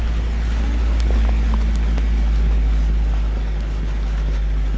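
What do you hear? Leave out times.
A motor vehicle's engine running steadily, with a low rumble of wind on the microphone.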